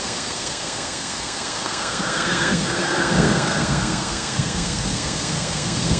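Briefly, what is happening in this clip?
Storm wind gusting.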